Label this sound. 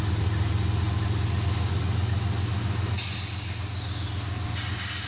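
diesel locomotive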